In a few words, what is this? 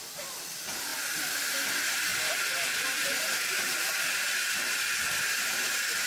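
steam locomotive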